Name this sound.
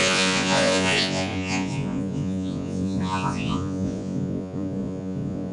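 pouring water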